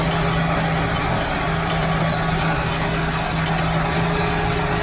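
Tractor engine running steadily at an even speed, with a constant low hum.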